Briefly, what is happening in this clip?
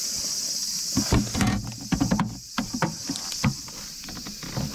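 Steady high chirring of night insects.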